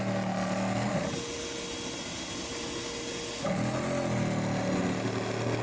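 Bee vacuum running steadily, its hose held against exposed honeycomb to suck bees out of a wall cavity; the motor's note shifts about one and a half seconds in and again about three and a half seconds in.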